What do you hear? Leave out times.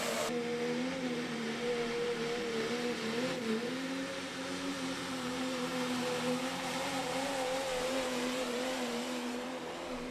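Turbocharged diesel pulling truck's engine under full load dragging the sled.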